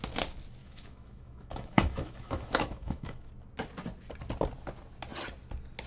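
Hands handling and opening a 2017 Topps Finest trading-card box: irregular crinkling, tearing and tapping of cardboard and wrapper, with a quieter stretch about a second in.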